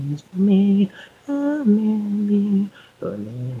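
Isolated female pop vocal singing with no instruments: a few short sung phrases with brief gaps between them and a longer held note about halfway through.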